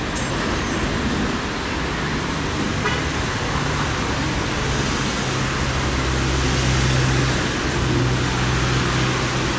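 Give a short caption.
Road traffic: a steady wash of traffic noise.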